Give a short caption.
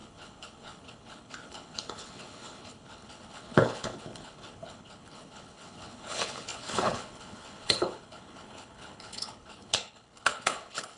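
Hobby tools and small plastic items being handled and set down on a wooden work table: scattered knocks and clicks from a plastic paint cup, a brush and a sanding sponge.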